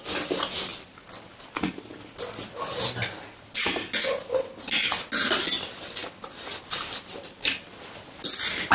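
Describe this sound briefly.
Close eating sounds of two people having very spicy ramen: noodles slurped and chewed, with frequent short, wheezy breaths and sniffs from the chilli heat, and forks now and then touching the plates.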